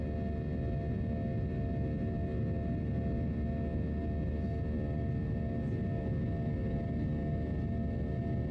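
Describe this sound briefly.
Inside the cabin of a Boeing 737-800 in its climb: the steady, loud rush of its CFM56-7B turbofans, with several even hum tones over the roar.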